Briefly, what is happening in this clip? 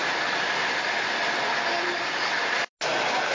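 Steady running noise of a moving passenger train, heard from inside the carriage.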